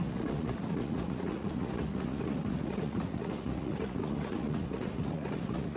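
Several CPR training manikins being given chest compressions at once, out of step with each other: a busy, irregular clatter of dull knocks and clicks.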